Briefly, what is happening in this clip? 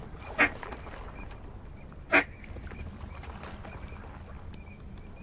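Teal quacking close by in short, loud calls.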